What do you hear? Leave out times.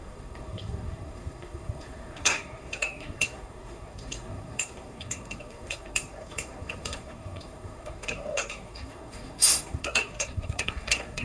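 Irregular clinks and taps of crockery and cutlery being handled: small china plates and metal utensils knocking together, a few sharper clinks ringing briefly.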